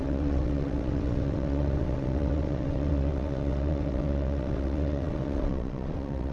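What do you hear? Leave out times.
Volvo B7TL bus heard from inside the saloon while under way: the engine drones and the cooling fan gives a loud, steady whine.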